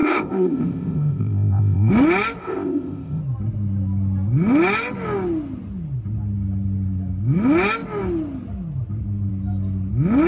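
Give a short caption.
Lexus LFA's 4.8-litre V10 accelerating hard, its pitch falling and rising with gear changes.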